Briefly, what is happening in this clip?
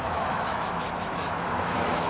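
A fillet knife scraping and slicing along a wooden cutting board as a catfish fillet is cut free, with a few short scrapes and taps.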